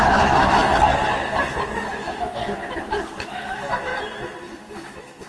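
Theatre audience laughing, loud at first and dying away over a few seconds, with scattered single laughs near the end.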